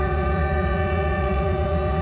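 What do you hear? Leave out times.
Diesel locomotive's multi-tone air horn: a short blast.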